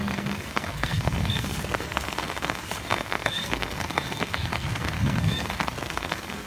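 Rain falling steadily on grass and puddles, a dense patter of many small drops.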